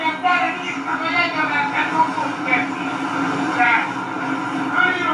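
Indistinct voices of people talking on a tram, over the steady low rumble of the tram running.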